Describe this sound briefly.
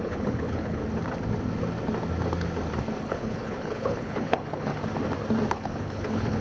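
Heavy supercell thunderstorm rain beating steadily against a window, with many scattered sharp drop ticks.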